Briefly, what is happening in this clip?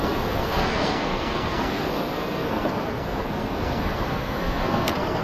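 Steady wind buffeting the microphone over the wash of sea surf against the rocks.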